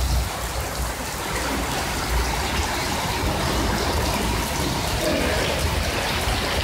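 Tropical rain falling steadily: an even hiss of rain with faint scattered drop ticks.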